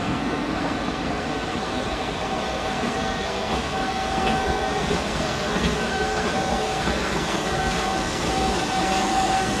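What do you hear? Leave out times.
EF210 electric freight locomotive passing slowly with a DE10 diesel locomotive in tow: a steady whine over rumbling wheels that click over rail joints, growing louder as it comes closer.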